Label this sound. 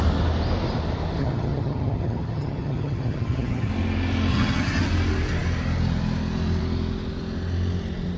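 car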